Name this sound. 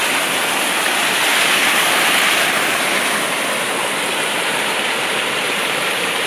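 rain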